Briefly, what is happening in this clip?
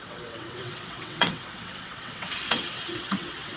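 Ampalaya (bitter melon) frying in a pan, with a steady sizzle. A cooking utensil clinks against the pan several times at uneven intervals.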